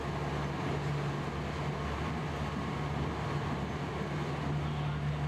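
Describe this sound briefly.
Tram running on rails: a steady rumble with a constant electric hum at several fixed pitches.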